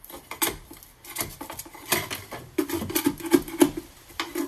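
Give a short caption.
Steel pry bar scraping and levering old, dried tar-paper-like sound-deadening material off the van's painted sheet-metal floor.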